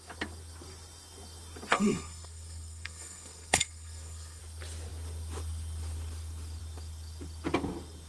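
Insects chirping steadily, with a few sharp clicks and knocks scattered through; the loudest knock comes about four seconds in.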